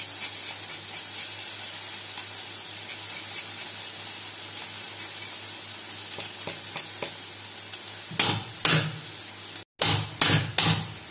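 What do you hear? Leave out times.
Small hand grater scraping over a bowl in rapid, regular strokes.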